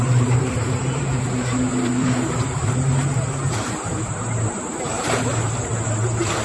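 Crickets or similar insects making a steady high-pitched drone, over a louder low steady hum that fades in and out.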